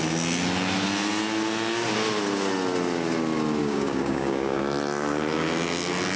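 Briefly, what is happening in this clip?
Two-stroke 125 cc underbone race motorcycle engine revving up and down.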